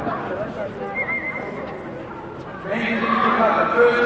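A man's voice over a public-address microphone in a large hall, dropping away about a second in and picking up again near the end.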